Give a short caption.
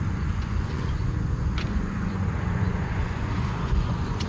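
Steady low hum of a bass boat's electric trolling motor.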